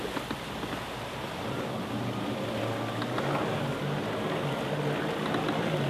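Rescue water craft (jet ski) engine running under the load of towing a loaded inflatable boat, over a constant rush of churning water. A steady low engine tone comes through about two seconds in.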